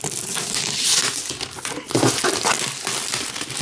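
Plastic shrink-wrap film being torn and peeled off a cardboard box, crinkling and crackling irregularly, with a short lull about halfway through.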